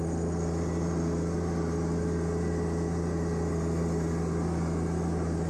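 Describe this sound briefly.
John Deere 1025R compact tractor's three-cylinder diesel engine running steadily at a constant speed while the tractor drives.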